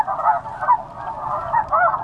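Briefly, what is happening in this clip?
Snow geese calling: a continuous din of many short, overlapping honks, as from a large flock.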